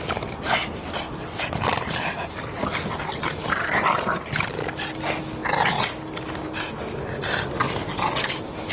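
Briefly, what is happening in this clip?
Play growling from a German shepherd and a Boston terrier as they tug a ball between them, low and continuous with rough, uneven scuffles.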